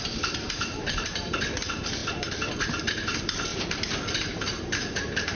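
Farriers' hammers striking hot horseshoes on several anvils at once: a busy, overlapping clatter of metallic clangs at no single rhythm.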